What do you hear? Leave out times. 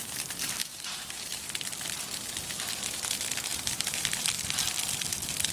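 Water jetting steadily from a broken sprinkler head: a constant high hiss with a fine crackle of spray and droplets falling on wet concrete.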